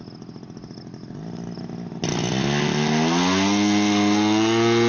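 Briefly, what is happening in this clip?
Radio-controlled model Corsair's engine being hand-started: several short bursts as it fires briefly.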